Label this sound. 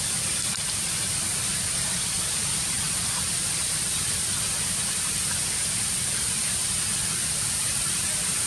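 hiss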